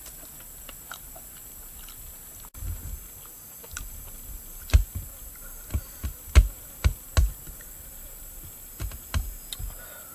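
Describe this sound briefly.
Close-up chewing and crunching of chicken pieces.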